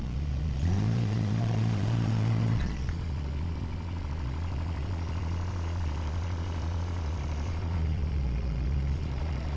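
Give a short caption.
Spider lift's engine running steadily, its speed stepping down and back up several times as the hydraulic outrigger legs are set onto their pads.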